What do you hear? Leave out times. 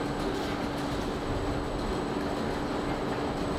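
Mortar 3D-printing equipment running steadily while the robotic arm extrudes a print.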